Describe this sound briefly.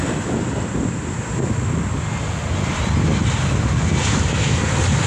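Jet airliner's engines at takeoff power as it rolls for departure.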